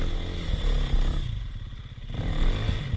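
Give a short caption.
Dirt bike engine running and revving repeatedly, the revs rising and falling several times, as the bike rides through a shallow, rocky creek.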